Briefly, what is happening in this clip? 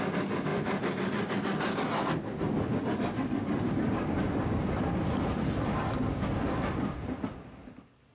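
Gresley V2 three-cylinder steam locomotive working hard.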